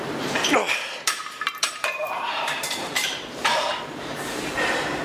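Metal gym weights clanking and clinking during a set: a string of sharp knocks, one of which rings on briefly in the middle.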